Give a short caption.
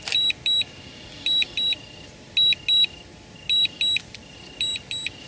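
Crickets chirping.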